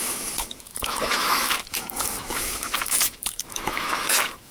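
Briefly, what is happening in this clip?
Bear chewing and crunching food in irregular bites.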